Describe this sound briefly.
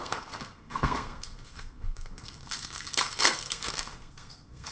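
Hobby box and foil card packs of 2021-22 Upper Deck Series 1 hockey being opened: irregular crinkling and rustling of wrappers and paper.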